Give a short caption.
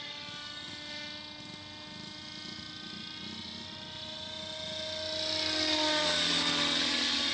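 Electric radio-controlled helicopter on T-Rex 700 mechanics flying: a steady whine from the electric motor and gears over the rotor noise.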